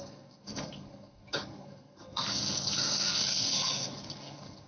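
Two light clicks of a spatula against a frying pan, then a burst of sizzling for about a second and a half from potato pancakes frying in hot oil as they are turned.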